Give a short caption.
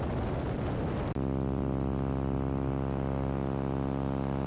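Biplane's radial engine and propeller droning steadily in flight, with wind noise on the wing-mounted microphone.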